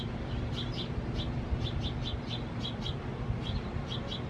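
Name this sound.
songbird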